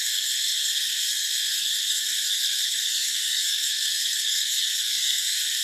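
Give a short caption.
A steady, high-pitched hiss that holds the same level and pitch throughout, with no rhythm or breaks.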